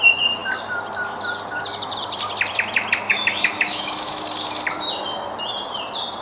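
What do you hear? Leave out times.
Dawn-chorus-style spring birdsong: several songbirds singing at once, with overlapping high trills, rapid repeated notes and short whistles. A steady background hiss runs underneath.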